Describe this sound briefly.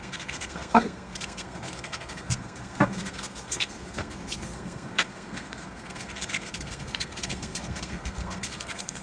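Scissors snipping paper and paper being handled as sheets are cut into strips.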